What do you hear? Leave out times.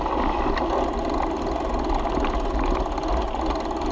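Mountain bike running down a loose gravel dirt track: steady wind rumble on a handlebar-mounted action camera's microphone, with the crunch of tyres on gravel and scattered sharp clicks and rattles from the bike over stones.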